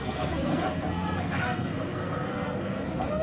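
Several people's voices talking and calling out over the steady running of a vehicle engine.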